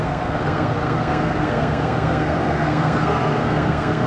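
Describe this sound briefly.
Inside a moving AREX Airport Railway commuter train: the steady rumble of the car running along the track, with a steady low hum underneath.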